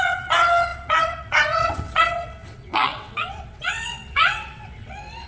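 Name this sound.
puppy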